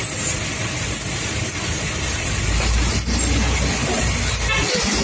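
Road traffic in slow city traffic: vehicle engines running with a low rumble that grows heavier about halfway through.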